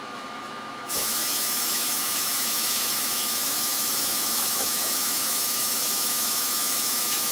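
A steady, even hiss that starts suddenly about half a second in and cuts off abruptly at the end.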